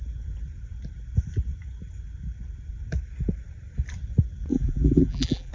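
A ladle knocking and scraping in a stainless steel pot of chili as it is served, with scattered light clicks and dull thumps over a low handling rumble.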